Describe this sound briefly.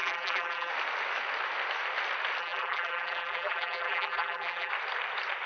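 Audience applauding steadily.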